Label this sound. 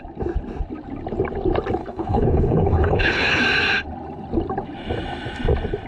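scuba regulator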